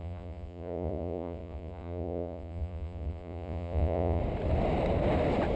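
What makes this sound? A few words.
wind noise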